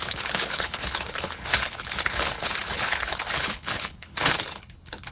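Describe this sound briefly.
Plastic packaging and drill bags crinkling and rustling as a diamond painting kit is unpacked.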